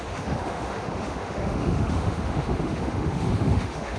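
Wind buffeting the microphone of a walking camera, an uneven low rumble that grows stronger in the second half, over faint open-air street ambience.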